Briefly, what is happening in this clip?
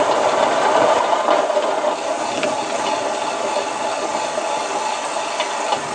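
A steady mechanical drone made of several steady tones.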